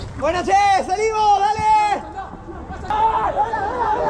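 Players shouting on a football pitch: one long, high-pitched shout lasting nearly two seconds, then another voice calling out near the end. A sharp knock sounds right at the start.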